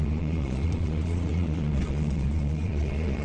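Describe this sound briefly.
Inside an N700A Shinkansen bullet train running at speed.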